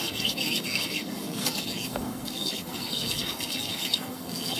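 Fishing reel being worked to fight and wind in a hooked fish: a rapid clicking chatter that comes in short runs with brief pauses.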